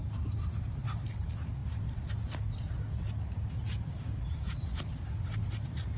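Convex-ground knife blade shaving thin curls down a split wooden stick to make a feather stick: irregular short scraping strokes. Birds chirp in the background over a steady low rumble.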